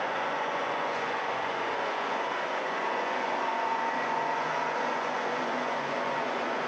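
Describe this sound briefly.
Madrid Metro Serie 5000 electric train in an underground station, with a loud steady running noise.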